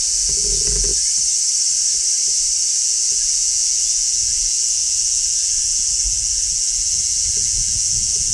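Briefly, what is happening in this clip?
Large brown cicadas shrilling: a continuous, even, high-pitched sizzle that holds steady without a break. A few faint low thuds sound now and then beneath it.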